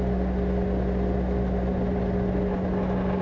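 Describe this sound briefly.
Skid steer's diesel engine idling steadily, a constant hum with a low rumble. A couple of light knocks are heard.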